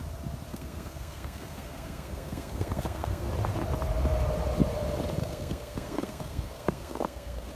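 Footsteps crunching irregularly in fresh snow, over a low wind rumble on the microphone.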